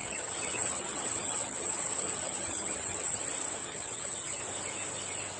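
Steady chorus of insects in a summer field, a continuous high-pitched tone over a soft hiss.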